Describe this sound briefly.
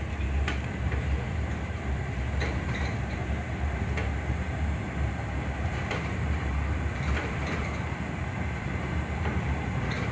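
Diesel passenger train heard from inside the carriage as it pulls out and runs: a steady low rumble of engine and running gear, with irregular sharp clicks of the wheels over rail joints.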